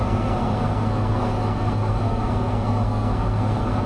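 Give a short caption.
Cessna 182's piston engine and propeller droning steadily in flight on the landing approach, a constant low hum with no break.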